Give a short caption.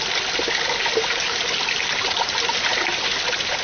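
Small creek trickling over a little cascade: a steady, even water sound that never lets up.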